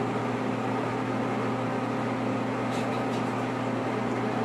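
Steady low mechanical hum with a few faint clicks about three seconds in.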